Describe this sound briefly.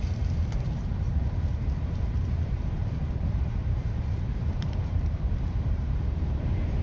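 Tokaido Shinkansen train running at speed, heard as a steady low rumble from inside the passenger cabin.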